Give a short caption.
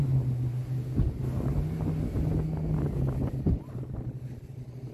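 Motorboat running at speed over the sea: a steady engine drone whose pitch steps up and down, over rushing water and spray from the hull cutting through the waves.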